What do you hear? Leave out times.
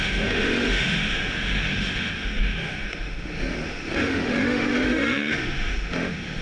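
Suzuki RM-Z250 motocross bike's four-stroke single-cylinder engine revving up and down as it is ridden.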